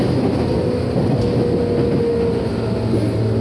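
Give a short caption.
JR East 211 series electric train (set N326) running, heard from on board: its motor whine falls steadily in pitch as the train slows, with a low hum and a few clacks of the wheels over rail joints.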